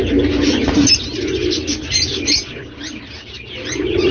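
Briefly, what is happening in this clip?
A flock of peach-faced lovebirds in an aviary chattering continuously with shrill chirps and squeaks.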